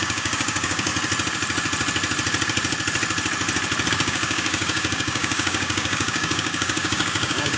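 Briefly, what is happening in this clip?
Small engine aboard an outrigger fishing boat running steadily at an even speed.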